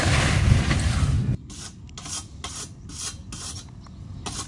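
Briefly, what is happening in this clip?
Hand scythe cutting grass in noisy strokes.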